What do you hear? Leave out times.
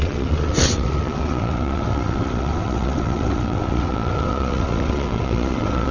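2010 Trane XL15i heat pump outdoor unit running in heat mode: a steady, fairly quiet hum from its Alliance scroll compressor and condenser fan.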